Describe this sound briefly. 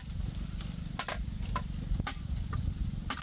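Machete blade knocking and cracking against bamboo as a pole is cut and split into strips.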